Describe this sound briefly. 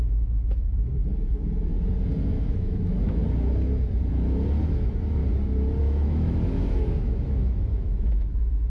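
Truck's swapped 6.0-litre LS V8 running under load on a climb, its revs rising and falling in two long surges over a steady heavy rumble.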